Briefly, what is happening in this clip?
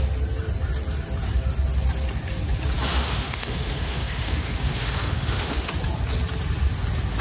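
Steady high-pitched drone of insects, one unbroken tone, over a low rumble.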